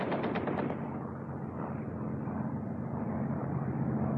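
Rapid machine-gun fire that stops about a second in, followed by the steady drone of an aircraft engine.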